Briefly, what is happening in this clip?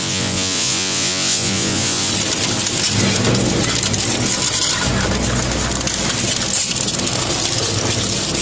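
Twin-shaft industrial shredder with hooked steel cutters tearing up a steel bicycle frame and tubes: dense metallic crunching and clattering over the steady hum of the drive.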